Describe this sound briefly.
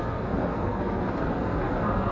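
Steady rumbling background noise in a railway station's pedestrian underpass, with no distinct events standing out.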